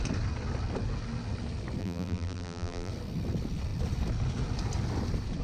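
Mountain bike descending a rough dirt trail: tyres rumbling over the bumps and the bike rattling, with wind buffeting the microphone and a few sharp clicks.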